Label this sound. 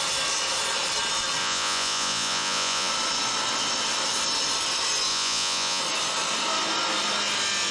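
power saw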